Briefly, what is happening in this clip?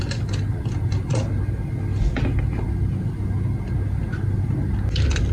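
Silicone spatula scooping mousse from a ceramic bowl into a plastic piping bag set in a glass.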